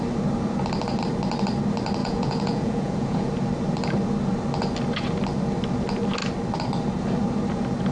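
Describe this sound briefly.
Irregular clicks and taps of a computer keyboard and mouse, in scattered clusters, over a steady low hum.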